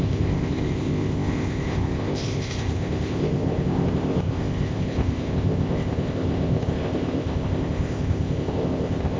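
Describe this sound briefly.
South Western Railway third-rail electric multiple unit running alongside the platform.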